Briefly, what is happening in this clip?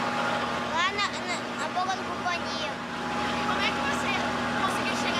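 Steady drone of a passenger riverboat's engine, with people's voices calling out over it now and then.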